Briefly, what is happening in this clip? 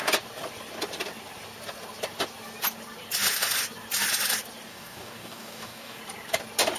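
MIG welder tack- and stitch-welding repair steel on a car's A-post: a string of brief crackling zaps.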